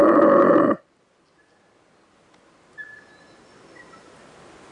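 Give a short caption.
Red deer stag roaring.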